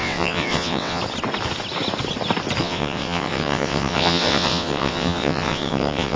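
Footsteps of several people walking, a quick, even clip-clop of hard steps, with birds chirping near the start.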